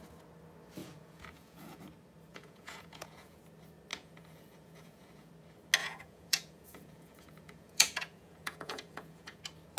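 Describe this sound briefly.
Handling noise from power cords and cables being moved and rubbed, with scattered sharp plastic clicks and knocks from a power adapter and plug being handled. A faint steady low hum runs underneath.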